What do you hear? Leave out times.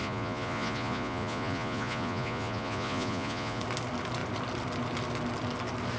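Korean pancakes (jeon) frying in oil on a griddle, a steady sizzle with a low steady hum underneath and a few sharp clicks scattered through.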